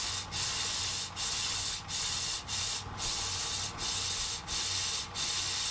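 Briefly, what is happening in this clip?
iGolden CO2 laser cutting machine cutting 4 mm wood: a steady loud hiss over a low hum.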